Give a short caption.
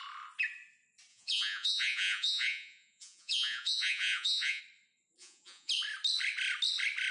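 Asian pied starling singing.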